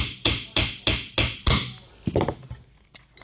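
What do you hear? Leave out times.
A small hammer tapping the bolt head on a mobility scooter's front-wheel axle, driving the axle shaft through the wheel bearing.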